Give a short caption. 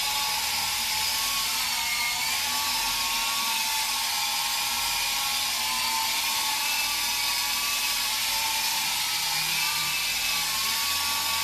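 Electric RC helicopter (T-34, LiPo-powered) in flight: a steady high-pitched motor and rotor whine whose pitch wavers gently up and down as it hovers and moves about.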